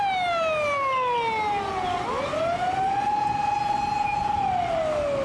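Police car siren wailing: one long tone that slides slowly down, swoops back up a little past two seconds in, holds, then slides down again before cutting off suddenly near the end.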